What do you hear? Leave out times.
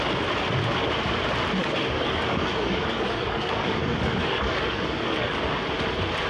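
Swimmers doing freestyle laps in an indoor pool, their arm strokes and kicks splashing the water: a steady churn of splashing with small sharp slaps scattered through it.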